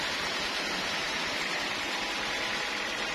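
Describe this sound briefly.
Band sawmill running steadily, its band-saw blade ripping lengthwise through a teak log, a constant motor hum under a sawing whine and hiss.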